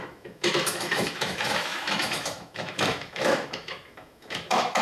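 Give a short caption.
Maple boards and an aluminium track-saw guide rail being slid, shifted and set down on a wooden workbench: a string of scrapes, rubs and knocks.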